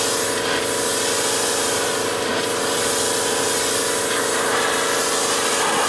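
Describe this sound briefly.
Gas-engine pressure washer.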